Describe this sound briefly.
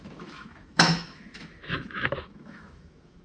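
Intake manifold being unbolted and removed from a Corvette LS6 V8.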